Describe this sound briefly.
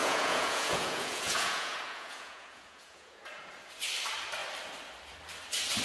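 Two armoured fencers clashing and grappling: about five sudden thuds and clatters of blows and bodies against mail and plastic limb armour, each trailing off in the echo of a large hall.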